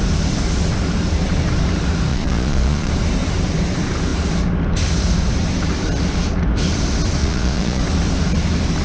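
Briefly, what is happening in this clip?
Paint booth airflow running with a steady low rumble, under the air hiss of a spray gun applying paint.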